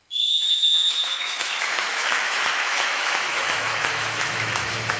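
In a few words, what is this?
applause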